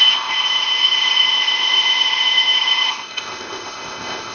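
Small 24-volt brushed DC motor driven by pulse-width modulation through a power MOSFET, giving a faint steady high whine. The whine shifts in pitch with a click about half a second in as the speed setting changes, then stops about three seconds in.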